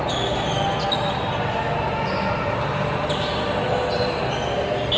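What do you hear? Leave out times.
Volleyball game in a large indoor gym: a steady background din of the hall.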